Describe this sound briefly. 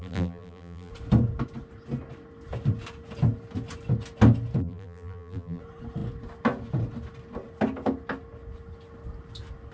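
Rubber mallet knocking on the old galley countertop to work it loose from its base: a series of irregular dull thuds.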